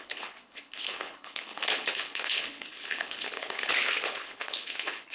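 Crinkly plastic snack-bar wrapper being handled and torn open by hand: a run of sharp crackles, with louder ones about once a second.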